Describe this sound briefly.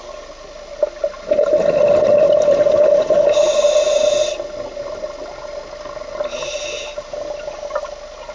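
Scuba diver breathing through a regulator underwater.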